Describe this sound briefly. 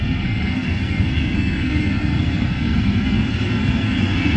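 Electric double-deck regional train rolling past along the track.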